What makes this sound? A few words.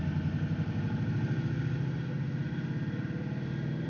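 car engine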